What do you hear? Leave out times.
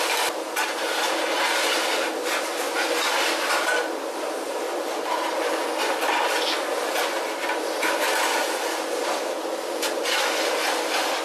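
A homemade wooden levelling board on a long handle dragged back and forth over loose sand, a scraping hiss with irregular short knocks and scrapes.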